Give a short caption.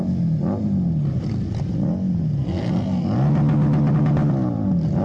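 Motorcycle engine revved hard again and again.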